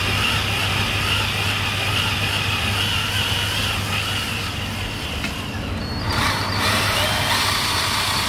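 Scale air-cooled V12 model engine, 87 cc and running on methanol with nitromethane, running steadily on a test stand. The higher part of the sound changes briefly about six seconds in.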